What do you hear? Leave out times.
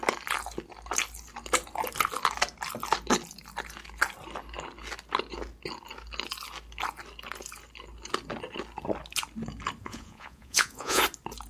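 Close-miked eating of sweet-spicy sauced (yangnyeom) fried chicken drumsticks: a run of crunchy bites into the coated skin and wet chewing, with many irregular crunches throughout.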